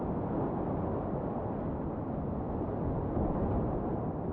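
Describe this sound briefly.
Whitewater of a steep creek rushing steadily over rapids.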